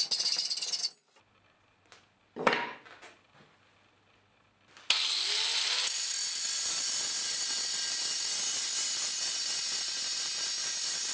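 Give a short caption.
Steel knife blank of O1 tool steel clamped in a bench vice and worked by hand. It starts with a few saw strokes.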